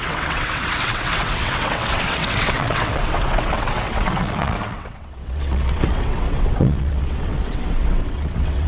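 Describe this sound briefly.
Vehicle driving slowly over a bumpy dirt track: a steady low engine hum under a rush of road and wind noise, with wind buffeting the microphone.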